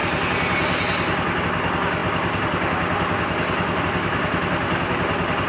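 A heavy engine idling steadily with an even low pulse, under the hiss of heavy rain.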